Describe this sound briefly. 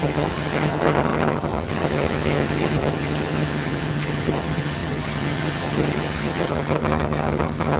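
Wind gusting across the microphone: an uneven rushing rumble that rises and falls.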